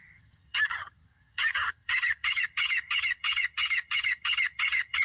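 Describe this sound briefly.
Grey francolin calling: a few single, downward-sliding notes.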